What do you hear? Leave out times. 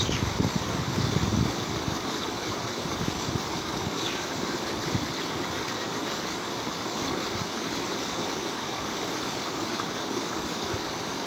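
Water gushing steadily from a tubewell outlet pipe and splashing into a concrete tank: a continuous rushing noise.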